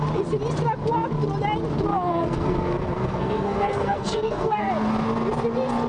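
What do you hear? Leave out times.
Peugeot 106 rally car engine heard from inside the cabin, pulling hard through the revs and shifting.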